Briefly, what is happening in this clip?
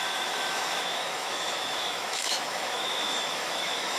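Y168, a diesel locomotive, approaching from a distance along the line.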